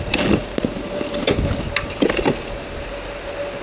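A few scattered light knocks and clicks, mostly in the first couple of seconds, from hands working at the front of a snowmobile, likely its hood and latches.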